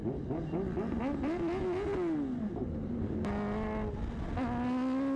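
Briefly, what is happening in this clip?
Kawasaki ZX-10R superbike's inline-four engine running hard under riding, its pitch climbing as it accelerates and falling again several times through the gears.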